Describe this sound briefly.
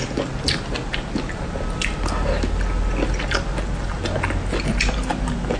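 Close-miked eating of spicy marinated snails.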